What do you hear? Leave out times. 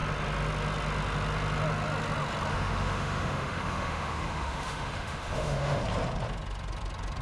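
Combine harvester's diesel engine running steadily.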